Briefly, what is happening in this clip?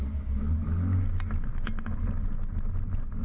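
Volvo car driving on a gravel road, heard from inside the cabin: a steady low engine and road rumble with scattered sharp ticks.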